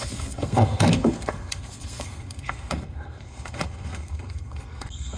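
Plastic air filter housing lid of a Honda Pilot being pried loose and lifted off: a cluster of loud plastic clunks and knocks about half a second in, then a few lighter clicks.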